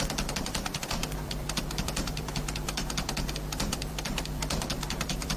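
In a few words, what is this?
keyboard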